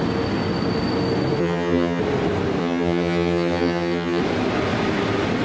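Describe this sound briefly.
Passenger coaches of a departing train hauled by a PKP EP09 electric locomotive rolling past and picking up speed, a steady rumble of wheels on the rails.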